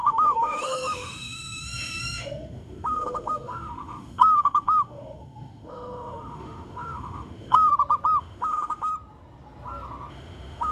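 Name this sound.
zebra dove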